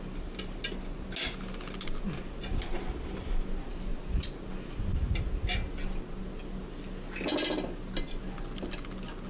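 Fork and knife clinking and scraping on dinner plates as food is cut. There is a sharp clink about a second in and a short rattle of clinks near the end.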